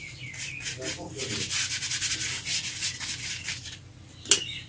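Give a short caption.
Paintbrush scrubbing paint onto textured mixed-media paper.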